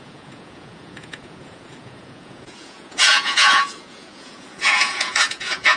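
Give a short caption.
Metal tools working on a Shimano HB-TX505 bicycle front hub as it is taken apart.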